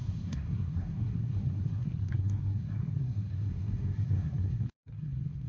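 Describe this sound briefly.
A steady low rumble with a few faint clicks.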